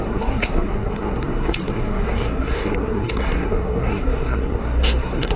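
Close-up mouth eating sounds: gnawing and chewing meat off small bones, with sharp clicks and crunches every second or so. A steady low hum runs underneath.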